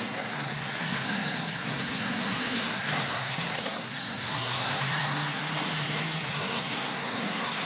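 Demolition derby car engines running and revving, several pitches rising and falling over each other, over a dense steady din.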